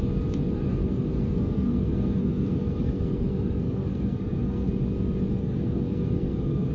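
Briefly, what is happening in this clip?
Airbus A340-600's Rolls-Royce Trent 500 turbofans at takeoff thrust, heard from inside the cabin over the wing.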